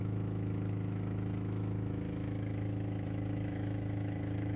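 Engine of a motorized outrigger fishing boat (bangka) running steadily at one speed while underway, with a loud, unchanging hum and water splashing off the hull.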